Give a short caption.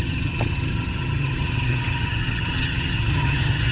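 Quad bike (ATV) engine running while riding along dirt tracks, heard from on the bike.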